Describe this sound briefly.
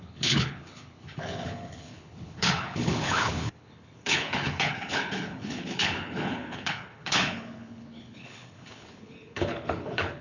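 GoossTepee Cielo black steel folding camping table being unfolded and assembled: a series of metal clanks, clicks and knocks, some ringing briefly, as its legs and slotted steel shelf panels are fitted.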